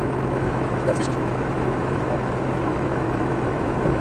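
Steady road and engine noise heard inside a car cruising at about 90 km/h, with tyres running on a wet road surface and a constant low drone.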